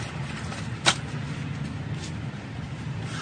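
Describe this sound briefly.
Handling noise of a padded fabric rifle scabbard, a Kylebooker RS04: scrapes and rustling of the fabric and straps.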